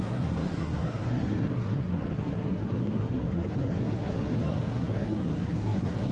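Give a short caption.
Steady wind rushing over the microphone of a camera riding on a small 125cc motorbike, with the bike's running engine and road noise underneath.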